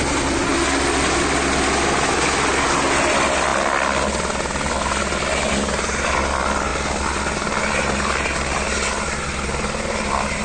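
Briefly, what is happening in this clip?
Single-engine light helicopter flying in close and setting down on a helipad, its rotor and turbine running loudly and steadily throughout; the rotor keeps turning after touchdown.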